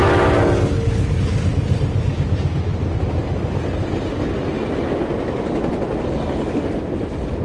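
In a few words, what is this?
machinery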